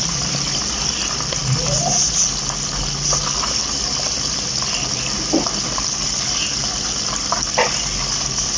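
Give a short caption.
Batter-coated chicken pieces deep-frying in hot oil.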